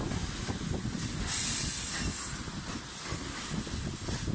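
Train wagons rolling past close by, a steady heavy rumble with irregular knocks from the wheels over the rail joints.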